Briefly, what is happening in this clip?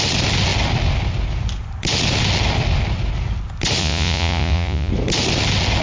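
Wind buffeting the microphone: a loud, constant low rumble, with a hiss over it that cuts in and out abruptly several times.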